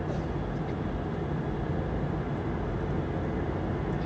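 Steady cabin noise of a Boeing 717 in flight, heard from a window seat: the even drone of airflow and the aircraft's two rear-mounted Rolls-Royce BR715 turbofan engines, with a low rumble underneath.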